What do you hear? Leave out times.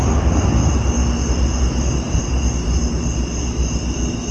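Night-time crickets chirping in steady, even pulses.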